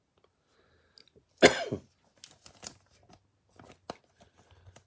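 One short cough about one and a half seconds in, followed by scattered light crinkles and clicks of trading cards and a clear plastic pack wrapper being handled.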